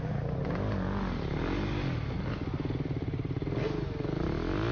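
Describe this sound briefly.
Two-stroke enduro motorcycle engine revving up and down over and over as the bike is ridden hard on a rough track, with frequent clattering knocks from the bike.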